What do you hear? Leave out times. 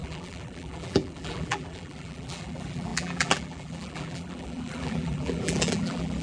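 Scattered light metallic clicks and taps as the rear brake disc and hub of a Yamaha Aerox scooter are handled by hand at the wheel axle.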